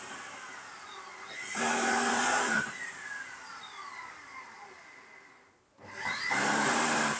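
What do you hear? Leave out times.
LG 1800 W canister vacuum cleaner motor running with a vibrating hum that sounds like a car engine.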